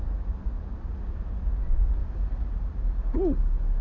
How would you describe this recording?
Back from a bar, drank a few beers and Ive got hiccups. The streetlight makes me think of an insect. PCM-M10, internal microphones.